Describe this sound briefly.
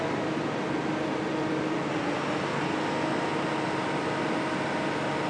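Fletcher 3100 Series roof bolter running steadily, its machinery giving a constant noise with a few held hum tones.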